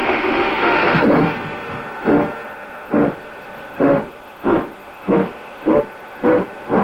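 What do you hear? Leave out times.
Steam locomotive starting a train: a steady hiss of steam.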